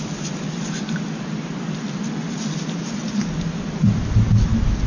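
Gloved hands handling a metal wheel-nut socket: faint rustling and light clicks, then about four seconds in a few low knocks as the socket is set down on paper over a worktop. A steady low hum runs underneath.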